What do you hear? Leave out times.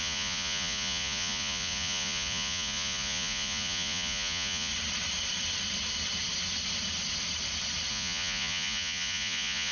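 Steady running of a mirror-processing machine, its spindle spinning the polished mirror blank while a blower runs, with a steady hiss over a low hum.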